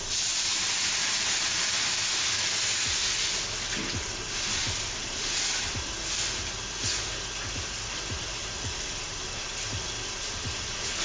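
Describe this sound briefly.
Water hitting a hot cooking pan during cleanup.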